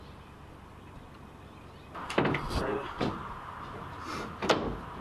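Several sharp metallic knocks and clunks of someone moving about in an aluminum boat with a diamond-plate deck on its trailer, starting about two seconds in, over a quiet steady background.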